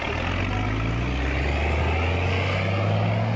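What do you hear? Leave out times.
A Unimog's diesel engine pulls hard under load as the truck wades through a deep, muddy pond, with water rushing and splashing around its big tyres.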